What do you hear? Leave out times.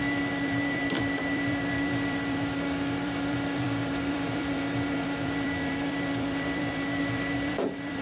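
A steady mechanical hum holding a constant tone, broken by a few sharp clicks.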